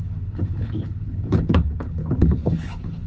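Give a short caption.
Wrench and socket work on a Crusader 6.0 inboard engine's water pump, taking off the belt, pulley and pump: scattered sharp metallic clinks and knocks over a steady low hum.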